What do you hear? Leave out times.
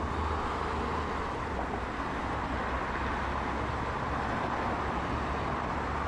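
Road traffic on a multi-lane road.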